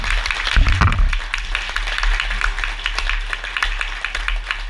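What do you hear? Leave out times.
Audience applauding.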